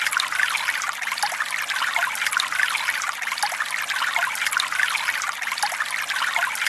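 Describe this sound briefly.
Gently flowing water, a steady trickle that runs on without pauses.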